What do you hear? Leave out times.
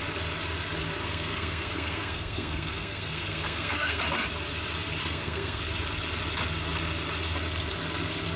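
Sliced green peppers sizzling as they are stir-fried in a frying pan, over a steady low hum.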